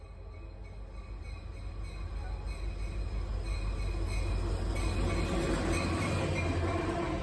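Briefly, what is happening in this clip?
Diesel freight locomotives, a CSX SD70MAC leading, passing close by. The engine rumble and wheel noise build up and peak as the units go past.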